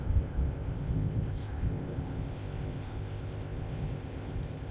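Steady low road and engine rumble of a car being driven, heard from inside the cabin, with a brief high hiss about one and a half seconds in.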